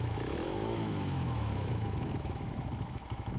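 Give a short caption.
Honda Ape100's single-cylinder four-stroke engine running through an Over Racing aftermarket exhaust.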